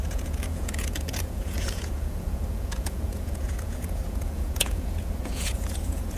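Scissors snipping through paper: a series of soft, irregular cuts, with one sharper snip about five seconds in.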